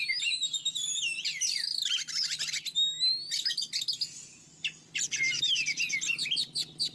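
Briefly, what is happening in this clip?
Oriental magpie-robin (kacer) singing loudly and almost without pause in full fighting mode: a varied stream of whistled notes and sliding phrases broken by fast, buzzy rattles.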